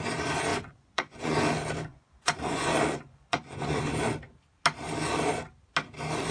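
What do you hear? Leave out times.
Hand file scraping across a heavily pitted steel plate from a Record bolt cutter, held in a vice, filing away rust pitting.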